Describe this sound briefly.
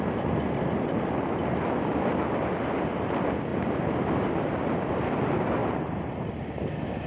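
Wind rushing over the microphone of a moving motorcycle, mixed with its engine and road noise.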